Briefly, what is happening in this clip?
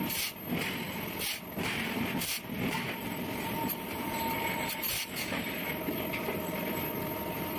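Forging-shop machinery running steadily, with irregular sharp metal clanks and knocks.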